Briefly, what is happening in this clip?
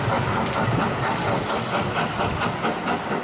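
Steam locomotive pulling a passenger train away.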